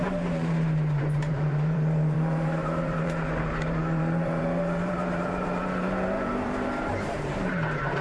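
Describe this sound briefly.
A Mitsubishi Lancer Evolution race car's engine heard from inside the cabin while it laps a road course.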